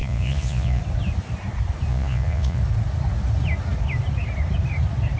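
Small birds chirping: many short, high, falling chirps scattered through, over a steady low rumble.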